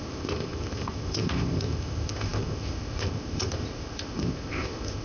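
A wooden craft stick striking paint-covered rubber bands stretched around a cardboard box lid, flicking paint onto the box: a scatter of faint, uneven ticks and snaps.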